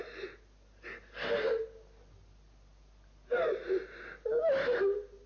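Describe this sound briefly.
A teenage girl sobbing: a few short bursts of gasping, wheezing breaths and voiced sobs with pauses between them.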